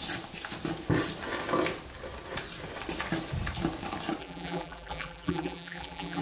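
Steel spoon stirring a thick ragi and urad dal batter in a stainless steel bowl: irregular scraping and knocking of the spoon against the bowl, with the sharpest knock about a second in.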